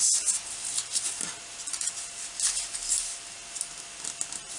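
Origami paper rustling and crinkling faintly as a square sheet is folded over and its crease pressed flat by hand, in a string of short, light rustles and ticks.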